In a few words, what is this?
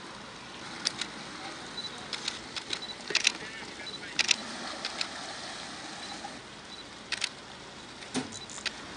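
clicks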